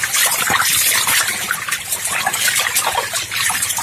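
Water splashing and churning as a dense crowd of climbing perch thrash at the surface of a crowded tank, with many small irregular splashes.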